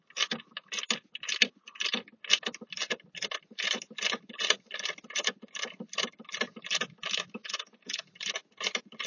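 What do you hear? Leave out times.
Socket ratchet wrench clicking as a bolt is run in.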